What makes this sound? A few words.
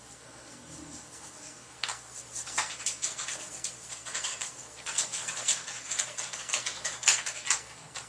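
pencil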